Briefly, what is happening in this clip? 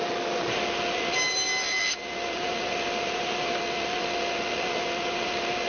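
Table saw, a SawStop, running with a steady whine while plywood is crosscut on a sled.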